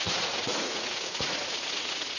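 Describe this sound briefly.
Aerial fireworks display.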